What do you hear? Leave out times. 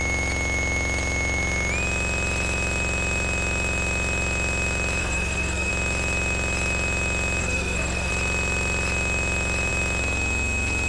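Harsh noise wall: a dense, unbroken wall of distorted noise with a heavy low hum beneath.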